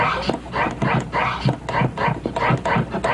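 Forward scratch on a vinyl turntable: the record is pushed forward in short strokes, about four a second, and the crossfader cuts off each pull-back so that only the forward sweeps of the sample are heard.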